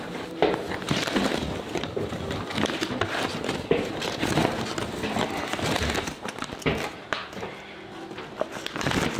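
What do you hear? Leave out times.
A metal key rattling and turning in the lock of a heavy carved wooden door, and the door being opened, amid footsteps and clicking, rustling handling noise.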